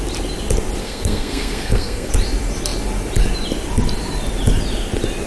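A series of sharp clicks or knocks at uneven intervals, about two a second, over a low steady background rumble.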